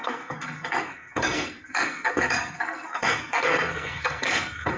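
A wooden spatula stirring noodles in sauce in a stainless steel pot, with irregular knocks and scrapes against the pot's sides.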